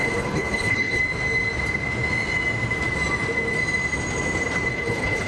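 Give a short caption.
New York City subway train running over an elevated flyover connection, its steel wheels squealing in several high, steady tones that come and go over the continuous rumble of the cars.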